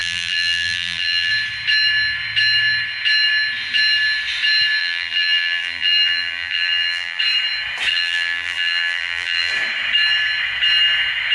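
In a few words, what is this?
model train bell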